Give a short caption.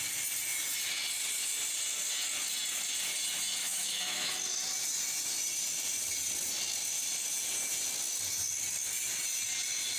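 Electric arc welding on the seams of a steel tank.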